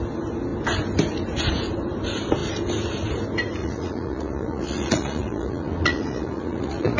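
Scattered light knocks and clicks as chopped meat pieces are picked up off a wooden chopping board and dropped into a plastic bag, with louder bag handling near the end, over a steady background hum.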